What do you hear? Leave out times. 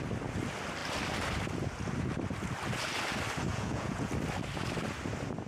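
Strong wind buffeting the microphone in a continuous low rumble.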